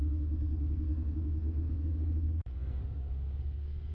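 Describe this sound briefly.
A road vehicle's engine and road noise while driving on a mountain road.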